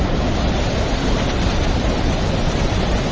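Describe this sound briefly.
Jog Falls in monsoon flood, the Sharavathi River plunging over the cliff: a loud, steady, even rush of falling water.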